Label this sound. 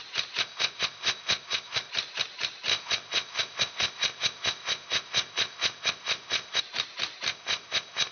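airsoft rifle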